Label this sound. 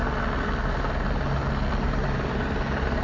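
motorcycle and bus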